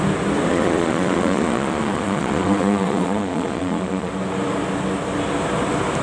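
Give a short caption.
Motorcycle ride through dense, slow city traffic: steady engine and road noise from the bike and the scooters and cars around it, with engine pitch rising and falling a few times as they pull away.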